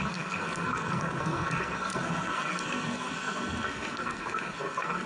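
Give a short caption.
Scuba breathing heard underwater through a camera housing.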